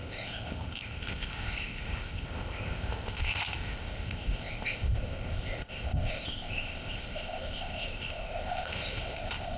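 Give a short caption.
Outdoor rural ambience with birds calling repeatedly and a steady high background, broken by a few short splashes and knocks as a hand gathers snails from shallow water.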